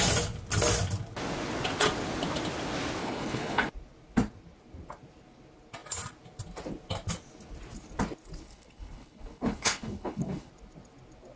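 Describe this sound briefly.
Small metal watch parts and a wire cleaning basket being handled: scattered light clinks and taps.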